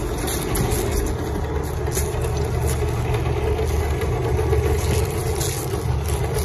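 Radio-controlled scale crawler truck driving over loose gravel: its electric motor and gears whir steadily, with scattered small crunches and clicks of the tyres on the stones.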